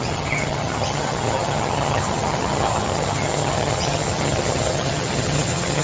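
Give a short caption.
Outdoor ambience in a palm garden: wind rumbling on the microphone in a few gusts, birds chirping now and then, and a steady high-pitched hiss underneath.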